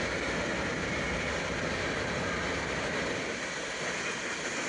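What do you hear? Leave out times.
Covered hopper cars of a freight grain train rolling past on the rails, a steady loud rolling rumble of steel wheels on track.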